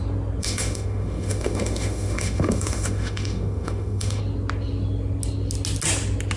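Fingernails picking and scratching at the plastic shrink-wrap on a boxed MacBook Pro, trying to lift its edge: a scatter of small clicks and crinkles, loudest about five and a half seconds in.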